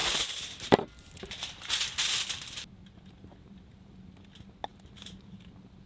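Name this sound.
aluminium foil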